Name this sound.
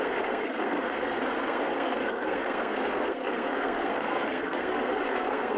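noise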